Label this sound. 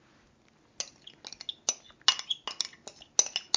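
spoon on glass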